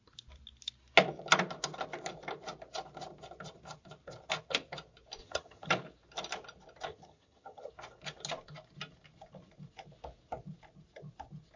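Metal parts of a MIG welder's wire-feed drive being handled: the wire guide plate is set back into place and its screws are turned finger tight. A sharp knock about half a second in, then a run of irregular small metallic clicks and taps.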